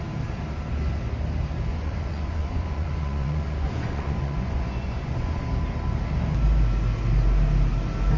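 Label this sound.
background rumble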